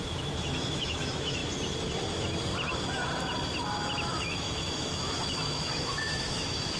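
Rural outdoor ambience: small birds chirping again and again over a steady high insect drone, with a domestic fowl calling about two and a half to three and a half seconds in, all over a steady low rumble.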